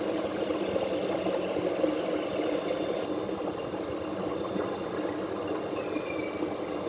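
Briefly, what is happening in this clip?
Steady, faint mechanical hum with a thin high whine.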